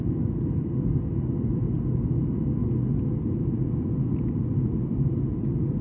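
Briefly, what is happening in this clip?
Steady low rumble of a jet airliner's engines and rushing air, heard from inside the passenger cabin in flight, with a faint constant whine over it.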